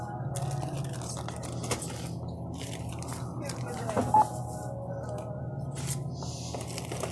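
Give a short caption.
Self-checkout barcode scanner beeping as items are scanned.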